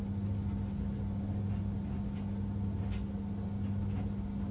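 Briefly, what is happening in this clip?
A steady low electrical hum, with a few faint clicks as the opened plastic card-reader casing and circuit board are handled.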